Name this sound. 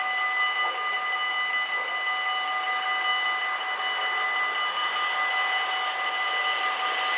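crossing bells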